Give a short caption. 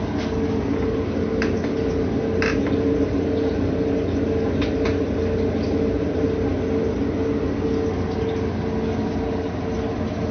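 Aquarium water bubbling from a rising stream of air bubbles, over a steady hum from the tank's equipment, with a few faint ticks.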